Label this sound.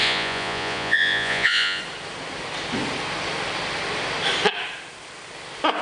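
background hiss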